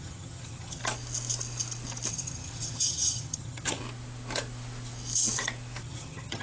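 1967 Magnavox record changer cycling through a stack of 45s on reject: scattered clicks and clatter from the changer mechanism over a steady low hum from the running motor.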